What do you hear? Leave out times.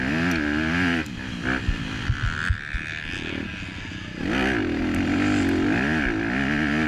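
Motocross bike engine revving up and down over and over as it is ridden hard around a dirt track, with a steady rushing noise and scattered short knocks throughout.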